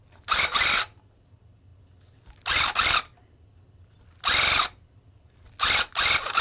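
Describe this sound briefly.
Electric rug-tufting gun punching yarn into the backing in stop-start trigger bursts.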